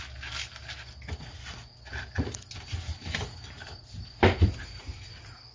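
Hands rubbing salt into cut ryukyu (hasuimo taro) stalks, an irregular rustling and squishing, with a short thump about four and a half seconds in.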